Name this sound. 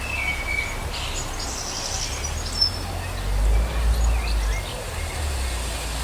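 model train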